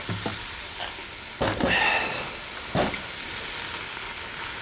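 Diced onion, green pepper and jalapeño sizzling faintly in olive oil in an Instant Pot's stainless inner pot on sauté. There are two sharp knocks, the first about one and a half seconds in, the second about three seconds in.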